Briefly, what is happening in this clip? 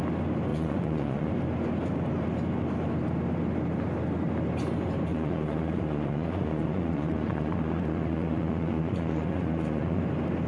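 Steady cabin noise of an airliner in flight: the even rush of engines and airflow heard inside the passenger cabin, with a low hum underneath.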